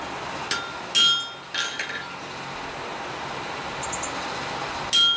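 Hammer blows on a cold chisel cutting into steel sheet on an anvil, each strike ringing metallically. Three quick blows about half a second in, then a pause and one loud blow near the end, over a steady hiss.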